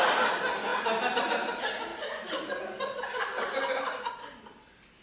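Audience laughing, many people at once, loud at first and dying away near the end.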